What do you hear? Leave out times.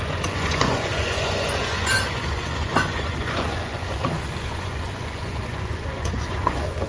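Chicken and onions frying in a pan with a steady sizzle, while a spoon stirs and scrapes, clicking against the pan now and then.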